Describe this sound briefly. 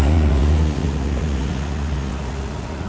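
New Flyer transit bus with a Cummins Westport C Gas Plus natural-gas engine running.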